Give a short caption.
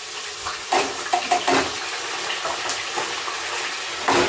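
Food tipped from a container into a steel kadhai, sizzling steadily, with a few clicks.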